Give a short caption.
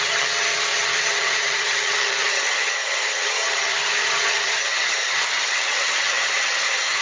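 Angle grinder stripping rust off steel greenhouse pipe.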